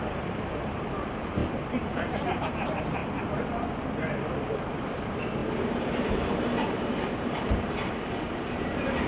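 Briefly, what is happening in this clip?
A car engine idling close by under a steady street noise, with indistinct voices of a crowd around it.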